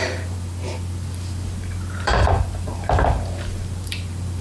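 Two brief noises of tea tasting, about two and three seconds in: small teacups being sipped from and handled, over a faint steady low hum.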